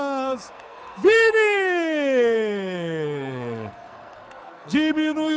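A male football commentator's drawn-out goal cry, a held vowel sliding steadily down in pitch. A first long call trails off early, then a second falls from high to low over more than two seconds. Ordinary commentary picks up again about a second before the end.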